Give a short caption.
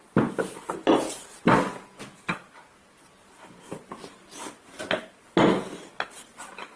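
Wooden rolling pin rolling out a thin sheet of dough on a wooden tabletop: irregular rolling strokes and knocks.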